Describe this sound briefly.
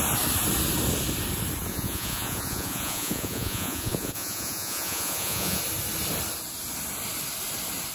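Ryobi 1,600 PSI electric pressure washer spraying a jet of water onto a car's painted panels to rinse off wash foam: a loud, steady hiss with a faint hum under it, broken by two short gaps.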